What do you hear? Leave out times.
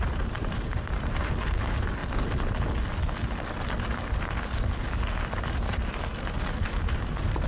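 Bicycle tyres rolling over a gravel track: a steady, irregular crackle of grit under the wheels, with a low rumble underneath.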